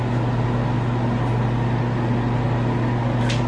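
A steady low mechanical hum with no change in pitch or level.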